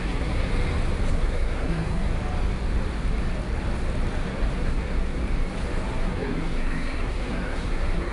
small Town, Next to the Market
Chihshang Township, Taitung County, Taiwan, 7 September 2014, 13:12